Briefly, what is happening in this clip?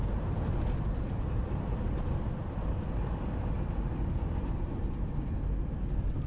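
Steady road and engine noise of a moving car heard from inside its cabin.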